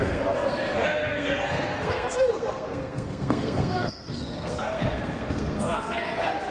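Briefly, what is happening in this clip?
Futsal ball kicked and bouncing on a wooden gym floor, with players shouting and calling to each other, all echoing in a large sports hall.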